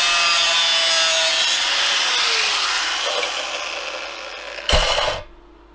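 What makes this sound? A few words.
welder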